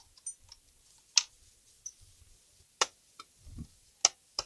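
HP Pavilion 14 laptop case being handled and worked open: about six sharp, irregular clicks, with a duller knock a little after the middle.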